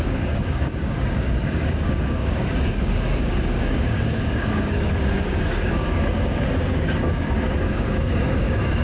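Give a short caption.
Volvo truck in motion, heard from inside the cab: steady low rumble of engine and road noise, with a few faint short high-pitched squeaks over it.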